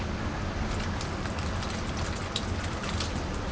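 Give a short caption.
A mass of live loaches being tipped from a basket into a large tub, the wet fish slithering and splashing against each other with a steady wet pattering and a few sharp clicks, over a continuous low rumble.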